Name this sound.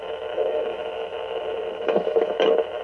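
fetal doppler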